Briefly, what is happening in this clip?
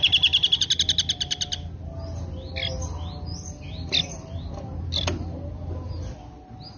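Caged asi topi sisik (scaly-crowned babbler) singing: two long, fast trills of rapidly repeated notes that rise in pitch.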